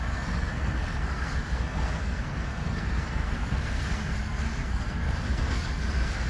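Steady low rumble of road and wind noise inside a vehicle cruising at highway speed.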